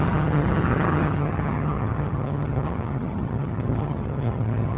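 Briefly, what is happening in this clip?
Street traffic.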